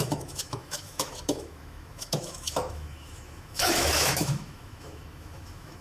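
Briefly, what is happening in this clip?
African owl pigeons moving about on a wooden floor.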